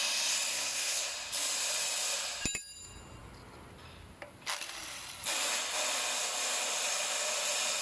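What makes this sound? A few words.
power drill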